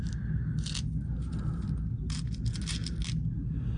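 Small Czech glass bell-flower beads clicking against each other and against a plastic bead tray as it is handled: a couple of light clicks in the first second, then a quicker run of clicks between about two and three and a half seconds in.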